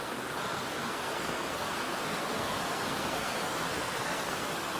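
Ocean surf breaking and washing up the sand: a steady rushing that swells and eases slightly.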